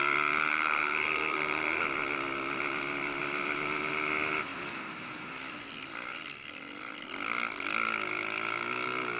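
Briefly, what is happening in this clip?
Can-Am DS450 race quad's single-cylinder four-stroke engine at racing speed, its revs rising and falling repeatedly as the throttle is opened and closed.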